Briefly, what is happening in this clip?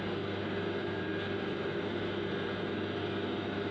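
Steady electric hum of an industrial sewing machine's motor running idle, not stitching.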